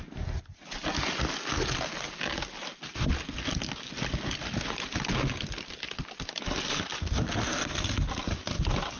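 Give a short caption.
Plastic packaging and bubble wrap crinkling and crackling as bubble-wrapped parts and a plastic bag are handled in a cardboard box, with many small irregular crackles and clicks.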